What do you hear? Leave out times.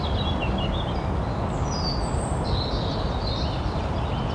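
Wild birds singing and calling, many short chirps and trills, over a steady low background noise of the open countryside.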